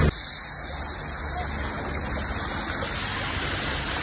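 A loud low rumble cuts off suddenly about a third of a second in, leaving a steady, even outdoor rushing noise.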